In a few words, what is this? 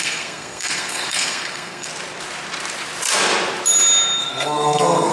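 typewriter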